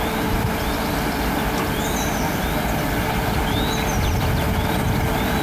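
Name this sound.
diesel locomotive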